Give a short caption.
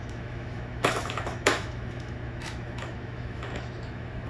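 Hard plastic toys on a baby's activity jumper clacking and knocking as the baby handles them: scattered sharp clicks, some in quick pairs, over a steady low hum.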